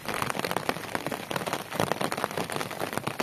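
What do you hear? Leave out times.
Steady rain falling on wet ground, a dense, even hiss of drops.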